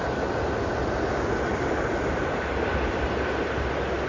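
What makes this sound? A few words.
river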